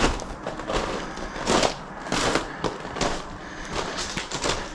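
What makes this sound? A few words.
footsteps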